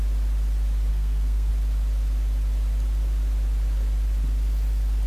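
Steady low electrical hum with a constant hiss underneath, the background noise of the microphone and recording setup.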